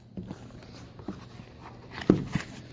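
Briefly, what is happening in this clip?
Paper packaging being torn open and handled.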